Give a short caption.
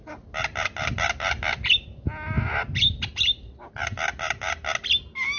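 Javan myna singing: long runs of fast, repeated harsh chattering notes mixed with squawks and whistles, broken by short pauses.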